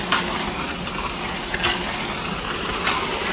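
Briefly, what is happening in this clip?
Concrete mixer truck running steadily while concrete is discharged down its chute, with a handful of sharp knocks spread through.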